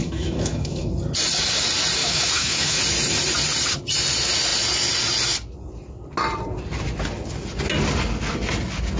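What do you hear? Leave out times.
Aerosol cleaner sprayed in two long hissing bursts.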